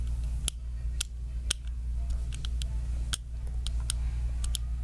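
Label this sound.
fidget cube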